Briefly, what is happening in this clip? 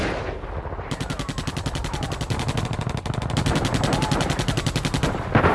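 Battle gunfire: sustained rapid machine-gun fire.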